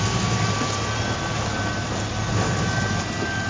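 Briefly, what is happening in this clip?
Off-road vehicle engine running at low revs while crawling over boulders: a steady, pulsing low rumble that swells a little now and then, with a thin high whine over it at times.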